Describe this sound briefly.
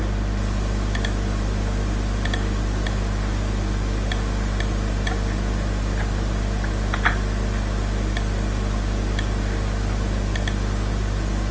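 Computer mouse clicking now and then at an uneven pace over a steady low electrical hum.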